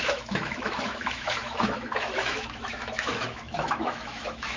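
Bathwater splashing and pouring as a small dog is rinsed in a bathtub with scoops from a plastic cup, in irregular splashes.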